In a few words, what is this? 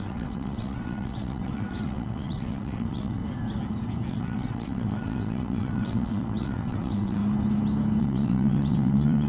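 chirping animal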